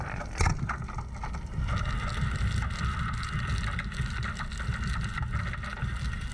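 A speargun fires underwater with a single sharp crack about half a second in, followed by a steady low underwater rumble and hiss.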